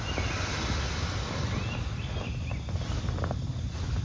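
Steady outdoor background hiss with a few faint, short high chirps and some light clicks.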